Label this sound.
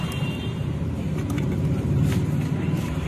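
vehicle engine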